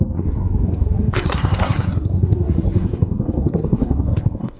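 A motor running steadily with a low, fluttering hum, stopping abruptly just before the end, with a short rushing burst of noise about one and a half seconds in.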